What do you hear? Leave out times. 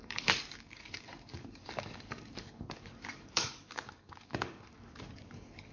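Cardboard packaging of a Kinder Surprise pack being handled and torn open by hand: irregular crinkling, tearing and tapping.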